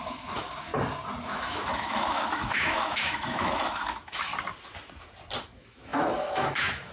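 Hand-cranked metal grinder grinding grain into meal: a gritty crunching with small mechanical clicks. About two and a half seconds in this gives way to a string of short, separate rustles and scrapes.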